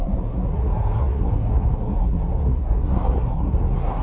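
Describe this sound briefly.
Cab interior of a Scania N250UD double-decker bus cruising at steady speed: a constant rumble of the engine and tyres on the road, with a faint steady high whine and light rattles.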